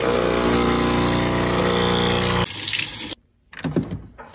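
Built-in conical burr grinder of a Breville Barista Express espresso machine running steadily for about two and a half seconds, grinding beans into the portafilter, then winding down. A few sharp knocks follow near the end.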